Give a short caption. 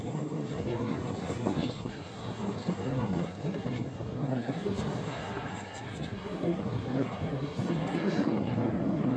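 Helicopter flying overhead.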